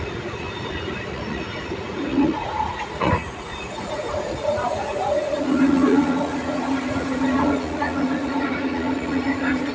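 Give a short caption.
Running noise of a moving train heard from inside the carriage.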